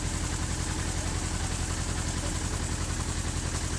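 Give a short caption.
Engine of a passenger boat running steadily under way, heard from on board: a low drone with a fast, even pulse that does not change.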